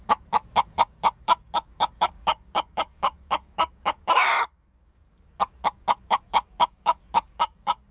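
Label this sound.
chicken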